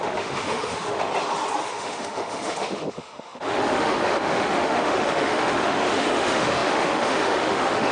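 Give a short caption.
Indian Railways passenger train running at speed, its wheels clattering over the rail joints, while another train passes on the next track.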